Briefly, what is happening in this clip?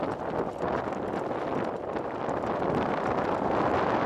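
Continuous crunching and rattling of travel over loose rock on a rocky trail, with wind on the microphone. It is loud throughout and swells and dips unevenly.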